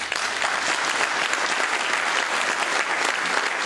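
Audience applauding: many hands clapping, breaking out all at once and keeping up at a steady level.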